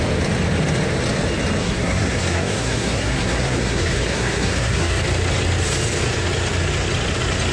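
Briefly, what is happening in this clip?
Heavy diesel truck engine idling steadily.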